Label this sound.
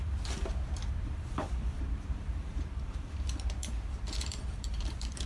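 clicks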